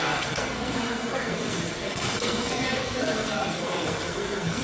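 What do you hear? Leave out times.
Gym weights clanking.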